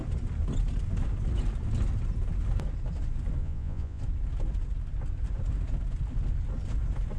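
A van driving over a rough, unmade road: a steady low engine and road rumble, with frequent small rattles and knocks as it bumps along.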